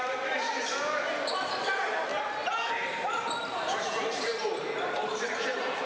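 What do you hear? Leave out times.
Basketball game in a large gym: a ball bouncing on the hardwood court among many short knocks, with voices of players and spectators throughout, echoing in the hall.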